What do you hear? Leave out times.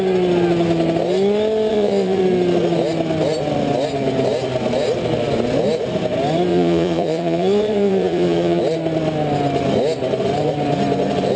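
Small two-stroke motocross bike racing.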